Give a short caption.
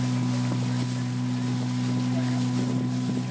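Outboard motor of a coaching launch running at a steady cruising speed, a constant low hum, with wind buffeting the microphone.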